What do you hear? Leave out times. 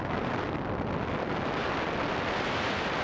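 Wind rushing over the camera microphone during a tandem parachute descent under an open canopy: a loud, steady rush whose hiss swells and eases several times.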